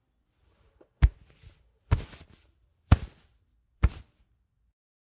Hitting cloth
clothing, cloth, clo, clothes